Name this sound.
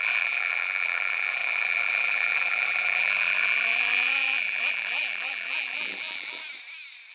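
nitro RC engine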